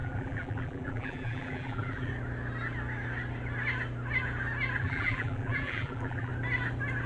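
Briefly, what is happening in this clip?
Night-time rainforest chorus: a dense, steady chatter of many small calling creatures over a steady low hum.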